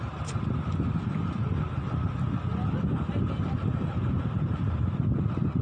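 Tractor engine running steadily as it slowly tows a speedboat on its trailer, a continuous low rumble with a faint steady whine above it.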